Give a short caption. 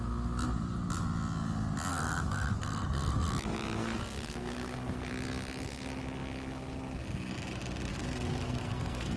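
Several dirt bike and quad (ATV) engines running close by, rising and falling in pitch as the riders work the throttle.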